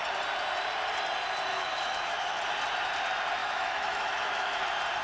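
Steady noise of a large stadium crowd, heard through a television broadcast.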